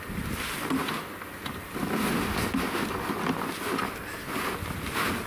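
Large plastic snow scoop being jabbed down into packed roof snow, crunching and scraping. Two sharp plastic knocks stand out, one about half a second in and another about two and a half seconds in.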